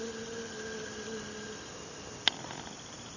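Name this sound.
humming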